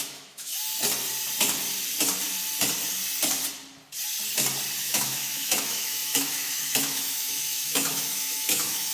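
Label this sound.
screw gun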